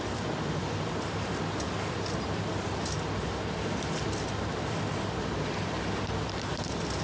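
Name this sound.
bangles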